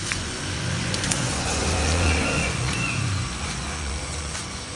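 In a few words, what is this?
vehicle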